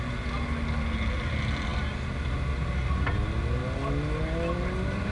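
Distant engines of small race vehicles lapping the track: one engine's pitch sinks slowly as it slows, then a little past halfway an engine climbs steadily in pitch as it accelerates, over a constant low rumble. A single sharp click comes about halfway through.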